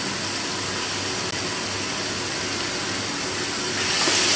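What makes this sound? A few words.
frying vegetables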